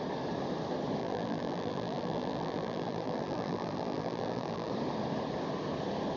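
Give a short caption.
River water rushing and splashing over a low rocky ledge close to the microphone: a loud, steady rush of white water.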